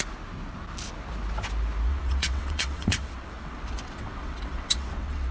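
Small hard parts clicking and clinking as a bow cam pulley and its metal fork bracket are handled and fitted by hand. The clicks are sharp and separate, with three in quick succession near the middle, over a low handling rumble.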